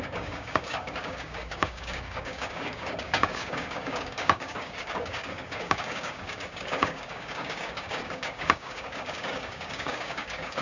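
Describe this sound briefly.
Kitchen knife slicing peeled bananas into thin rounds on a wooden chopping board: a string of irregular knocks as the blade cuts through and meets the board.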